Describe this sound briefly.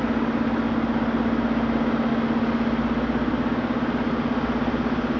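A fire engine's diesel engine idling in its station bay with a steady low rumble and hum that builds as it gets ready to pull out.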